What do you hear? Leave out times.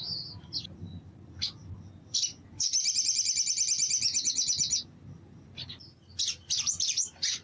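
Male olive-backed sunbird singing.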